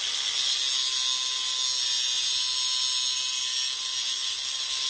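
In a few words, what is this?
angle grinder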